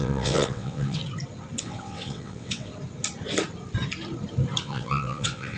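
Close-miked eating sounds: irregular wet clicks and smacks of a mouth chewing rice soaked in soup broth, with fingers squishing the rice in the broth.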